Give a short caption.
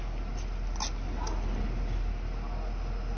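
A Hyundai excavator's diesel engine running steadily under repeated clanks and crashes as it pulls down brick and concrete walls.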